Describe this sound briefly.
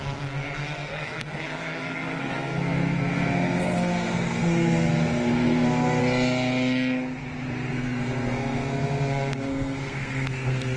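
Several four-cylinder Spec Miata and B-Spec race cars driving past one after another on a wet track at an easy cool-down pace after the checkered flag. Each engine note rises and falls as the car passes, with a hiss of tyre spray that swells with each car.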